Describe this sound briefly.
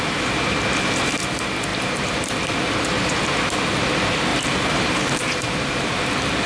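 Kitchen knife filleting a small marbled rockfish on a cutting board: scattered small clicks and wet scrapes as the blade works along the bones, over a steady background hum.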